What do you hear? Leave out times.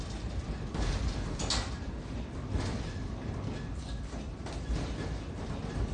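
Pic du Jer funicular car running along its rails, heard from inside the car.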